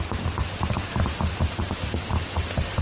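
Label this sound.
clicks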